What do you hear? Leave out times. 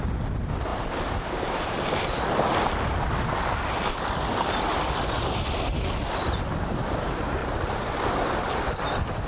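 Ocean surf washing steadily, with wind buffeting the microphone in a constant low rumble.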